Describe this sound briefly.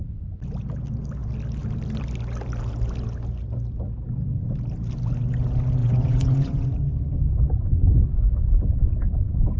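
A kayak moving through water, with water washing along its hull.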